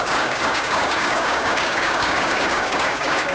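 Audience applauding, a dense, steady clatter of many hands clapping that cuts off abruptly near the end.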